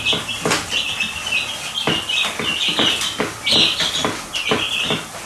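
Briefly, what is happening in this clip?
A group of chicks peeping continuously, many short high peeps overlapping without a break, with scattered light knocks among them.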